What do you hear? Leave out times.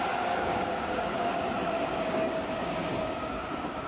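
Hanshin 5000-series 'Jet Car' electric train running past along the platform: running noise with a steady whine that falls slightly in pitch and fades as the train moves off.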